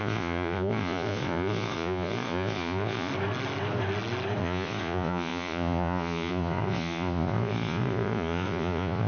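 Engines of several demolition derby compact cars running and revving at once, their pitches rising and falling against each other.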